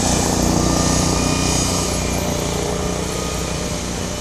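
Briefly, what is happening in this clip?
Engine noise in the street, with steady low running beneath broad road and machine noise.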